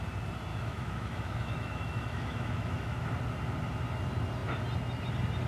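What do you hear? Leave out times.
An M62 diesel locomotive's two-stroke V12 diesel engine working steadily as it pulls a train of loaded wagons.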